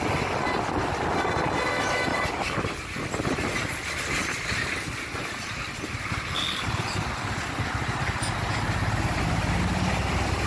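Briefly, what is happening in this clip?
Steady road noise from a moving vehicle in traffic: engine and tyre noise.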